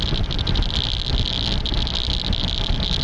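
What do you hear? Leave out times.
Wind rushing over a bike-mounted camera's taped microphone at road speed, with a steady clicking from the tape. Underneath, the maxi-scooter's engine note rises and falls gently with speed.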